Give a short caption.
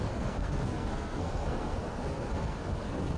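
Wind buffeting the camera microphone on a Honda Forza 350 scooter riding at road speed, a steady low rumble with no clear engine note standing out.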